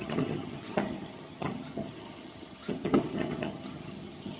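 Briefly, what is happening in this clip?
New Year's Eve fireworks going off in the distance: a steady, irregular crackle of bangs and firecracker reports from many directions over a low rumble.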